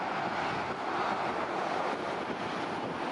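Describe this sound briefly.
Steady rush of heavy motorway traffic, lorries and cars passing in a continuous stream of tyre and engine noise.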